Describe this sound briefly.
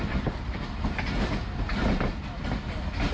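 Pakistan Express passenger train running on the rails: a steady rumble with a dense clickety-clack of wheels over the track.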